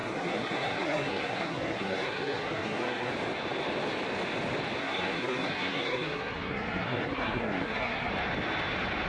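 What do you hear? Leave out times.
Jet engines of a Boeing 787-8 airliner, running loud and steady with a faint high whine on top, as heard at a departing airliner.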